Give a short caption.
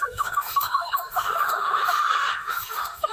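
Gamecock roosters crowing.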